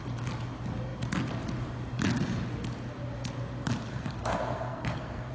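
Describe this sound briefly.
Size 2 mini soccer ball being juggled: a steady run of light taps as foot meets ball, with a few louder knocks now and then, over a low steady hum.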